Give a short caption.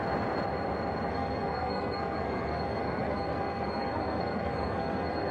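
Diesel locomotives idling in a rail yard.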